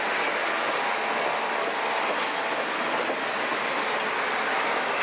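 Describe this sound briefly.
Passenger cars of the Napa Valley Wine Train rolling past close by. Their steel wheels make a steady rumble and rattle on the rails.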